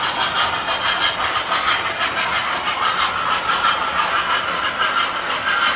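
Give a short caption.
Tinplate model trains running on metal track, a steady rolling clatter of wheels on rails.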